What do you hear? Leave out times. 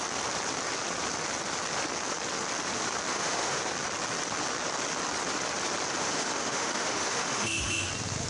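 Steady rain falling on a road and the surrounding hillside.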